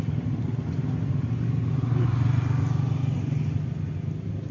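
Road traffic running steadily, with a motor vehicle passing that swells about halfway through and then fades.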